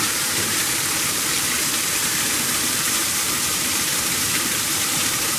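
A small waterfall, a thin stream pouring off a rock ledge and splashing onto the boulders below, giving a steady, even rush of falling water.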